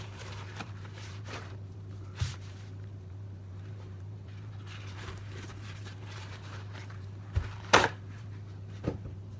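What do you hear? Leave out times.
Kitchen paper towels being handled and crumpled, in irregular rustling, crinkling bursts.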